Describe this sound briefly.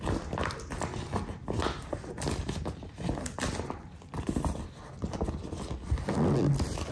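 Clear plastic bobo balloon being stretched and worked between the hands: quiet crinkling and rubbing of the plastic with many small clicks and crackles.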